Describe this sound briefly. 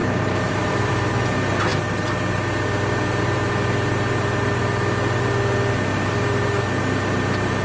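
Engine-driven hydraulic power unit running steadily under load, driving a pipe-bursting puller that is drawing a new sewer pipe through the old line, with a few faint clicks.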